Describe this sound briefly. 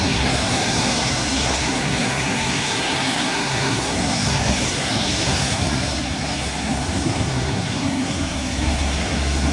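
The twin General Electric CT7 turboprop engines of a CN-235-220 military transport running as it taxis: a steady propeller drone with turbine hiss.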